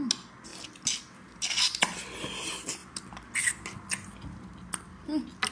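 Close-up mouth sounds of eating saucy lamb knuckles by hand: chewing, wet lip smacks and finger-sucking, heard as a string of short clicks and smacks.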